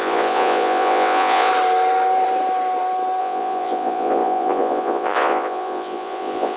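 Yanmar F195 compact tractor running steadily with its rotary tiller working the soil, heard from a distance as a steady mechanical drone with a whining tone. A brief rushing noise about five seconds in.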